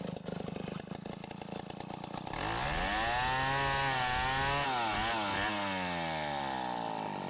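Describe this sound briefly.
Stihl 070 two-stroke chainsaw ripping a log lengthwise in a freehand milling cut.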